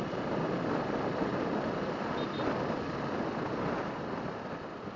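Motorcycle riding at road speed heard through its mounted camera's microphone: a steady rush of wind and road noise that fades out near the end.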